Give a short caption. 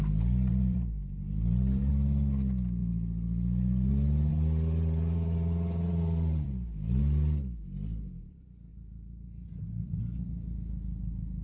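Suzuki Sidekick's four-cylinder engine revving up and down again and again under off-road driving.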